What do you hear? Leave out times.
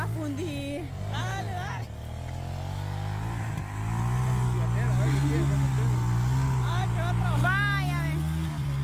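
Small motorcycle engine revving up and down over and over while the bike is bogged in mud, the rear wheel spinning without grip.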